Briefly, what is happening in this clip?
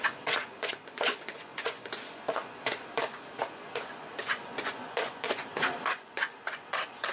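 A spoon knocking and scraping against a plastic basin as chopped greens are pushed out of it into a metal pot.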